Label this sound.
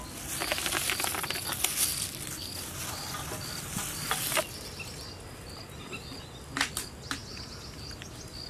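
falling nuts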